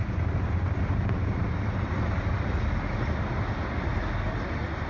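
Formation of RAF Chinook tandem-rotor helicopters, with smaller helicopters, passing overhead: a loud, steady, low rotor throb that fades slowly as they move away.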